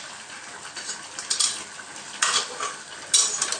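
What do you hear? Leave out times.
Chicken and spice masala frying in a kadai while being stirred.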